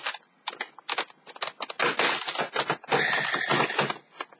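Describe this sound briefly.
Cardboard advent calendar door being pried open and the product worked out of its compartment: irregular crackling, clicking and rustling of cardboard handled by hand, with brief pauses between bursts.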